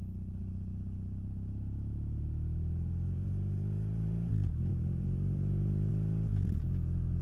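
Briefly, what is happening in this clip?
Motorcycle engine and exhaust on the move.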